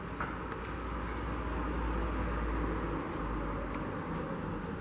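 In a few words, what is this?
traffic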